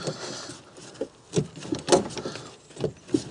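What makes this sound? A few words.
rivet gun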